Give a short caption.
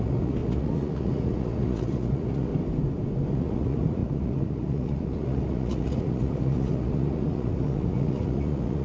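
Steady cabin noise of an Airbus A320-232 in descent, heard from inside the cabin behind the wing: the even drone of its IAE V2500 engines with the rush of air along the fuselage and a steady low hum.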